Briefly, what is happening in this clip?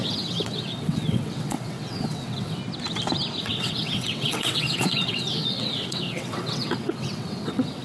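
Small birds chirping and twittering steadily in the background, with a few sharp clicks and knocks.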